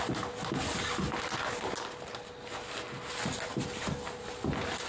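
Clear plastic sheeting crinkling and rustling as cardboard firecracker packets are handled and set down, with several small sharp knocks of the boxes on the wooden stool.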